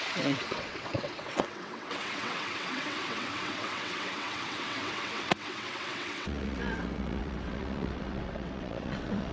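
Rain falling with a steady hiss, with a sharp click about five and a half seconds in. About six and a half seconds in it cuts to the steady low hum of a car driving, the rain still hissing over it.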